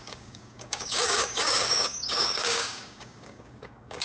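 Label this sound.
power drill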